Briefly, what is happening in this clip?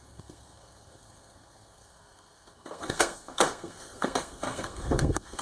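Handling noise from a handheld camera being swung about.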